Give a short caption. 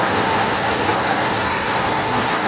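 Steady rushing noise of a Link light rail train running at speed, heard from inside the car, with no breaks or separate events.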